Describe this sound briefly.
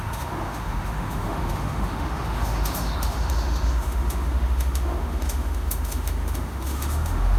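Small garden birds at a feeder chirping a few times, among scattered sharp ticks and taps.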